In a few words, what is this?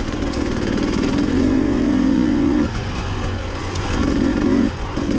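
dirt bike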